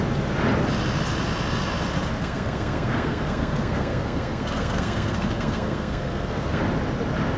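Car ferry's engines running with a steady low rumble as it comes alongside, with a fainter hiss that rises and falls over it.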